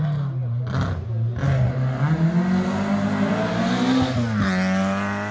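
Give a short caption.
Opel Ascona historic rally car's engine working through a tight bend.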